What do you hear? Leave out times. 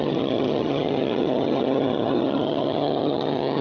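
Radio-controlled scale crawler driving over rock, its electric motor and gearbox running steadily.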